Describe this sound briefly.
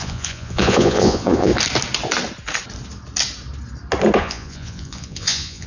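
Plastic packaging bag crinkling and rustling as it is torn open and emptied. Light knocks come as small items, an LED strip reel and its remote and cable, are set down on the floor tiles.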